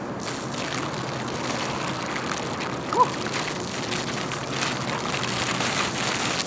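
Tall bike's tyres rolling over a wet, icy roof surface: a steady hiss with faint crackles that grows slightly louder, and one short squeak about three seconds in.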